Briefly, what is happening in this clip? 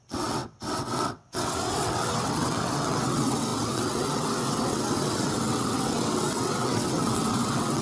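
Propane torch burning steadily as it heats old paint on deck boards, coming on with a few short bursts first.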